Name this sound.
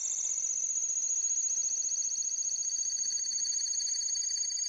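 cordless drill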